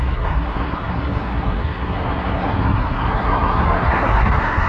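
Wind rushing over the microphone and the rumble of riding along a city street, growing gradually louder over the last couple of seconds.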